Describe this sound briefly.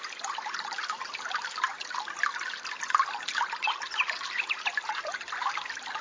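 Small stream trickling steadily, with occasional knocks of green bamboo poles being laid and handled.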